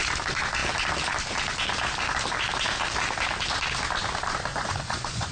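Small audience applauding faintly, a dense patter of hand claps that thins out and stops near the end.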